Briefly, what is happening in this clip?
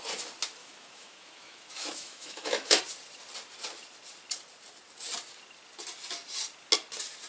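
Laminate parquet planks being laid and pushed together in a square steel-tube shelf frame: irregular clicks and knocks of the boards against the metal and each other, with a few short scrapes.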